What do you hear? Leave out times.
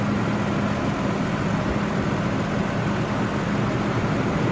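New Holland T7.315 tractor's six-cylinder diesel engine idling steadily, with an even low hum.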